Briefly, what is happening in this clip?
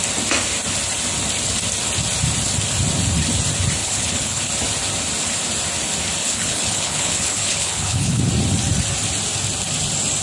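Steady hiss and rush of water spraying from an automatic train wash's jets, with a low rumble swelling a few times.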